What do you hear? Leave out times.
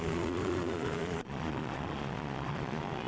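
Steady city road traffic: a mix of car and motorbike engines and tyres.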